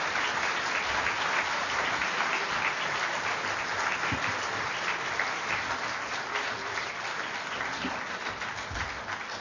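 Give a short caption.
Large audience applauding.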